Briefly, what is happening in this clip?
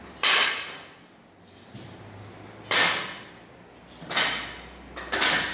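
Four sharp, irregularly spaced knocks as sofa parts are assembled, each with a short echoing tail.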